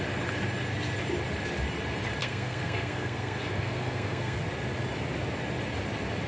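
Escalator running: a steady low mechanical hum with a faint high whine, and one light click about two seconds in.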